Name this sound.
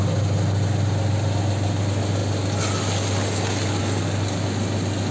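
pouring water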